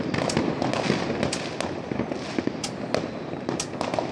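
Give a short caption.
Many fireworks and firecrackers going off at once, near and far: a continuous crackle and rumble with frequent sharp bangs.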